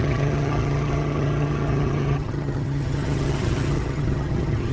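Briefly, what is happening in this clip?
Yamaha Kodiak ATV engine running under way, a steady low rumble with a whine that rises and falls several times as the throttle changes.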